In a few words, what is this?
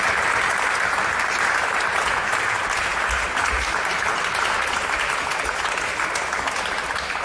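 applause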